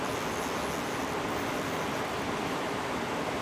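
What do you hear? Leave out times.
Steady rushing of a fast river running over rocks.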